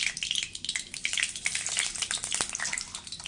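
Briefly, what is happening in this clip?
Hot mustard oil crackling and sizzling in an iron kadai as peeled boiled eggs are put in to fry.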